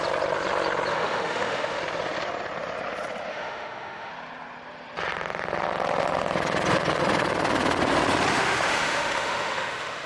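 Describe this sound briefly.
AH-64D Apache Longbow attack helicopter in flight, its rotor blades beating rapidly over the whine of its twin turboshaft engines. The sound swells as it approaches and fades as it passes, with the pitch dropping on one pass, and it jumps abruptly between passes several times.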